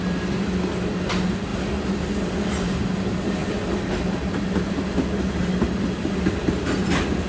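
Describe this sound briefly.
Empty ethanol tank cars of a freight train rolling by, a steady rumble of steel wheels on rail.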